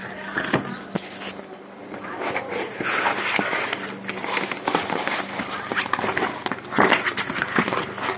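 Cardboard product tags and a thin flexible plastic guard sheet being handled and rustling, with scattered light taps and clicks against a wooden table. About seven seconds in comes one sharp knock, the loudest sound, as something is set down on the table.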